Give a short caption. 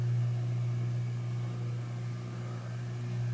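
Ceiling fan running, its motor giving a steady low hum.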